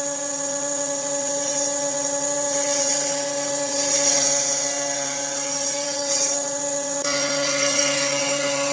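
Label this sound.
table saw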